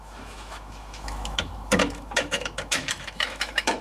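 An irregular run of sharp metallic clicks and clinks, about four a second, starting a little over a second in. They come from tools and loosened rear leaf-spring mounting parts being worked free at the axle.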